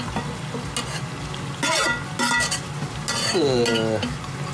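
Boiled beef feet sliding from a metal pot into hot curry paste and oil, sizzling, with a metal slotted skimmer clanking and scraping against the pots; a few loud clanks about two seconds in.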